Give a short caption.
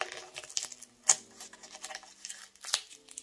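Masking tape being peeled and crumpled off the head tube of a freshly painted bicycle frame: irregular crinkling and tearing crackles.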